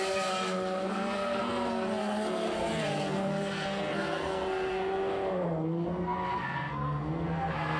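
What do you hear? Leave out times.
Car drifting in circles: its engine is held at high revs, the note rising and falling with the throttle, while the rear tyres squeal and skid.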